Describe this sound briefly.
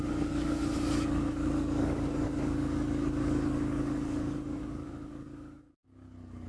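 Motorcycle engine running at a steady pitch while riding, with wind rush.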